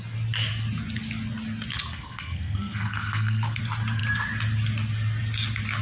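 Baby macaque biting and chewing a piece of watermelon, with irregular wet smacking clicks, over a steady low hum.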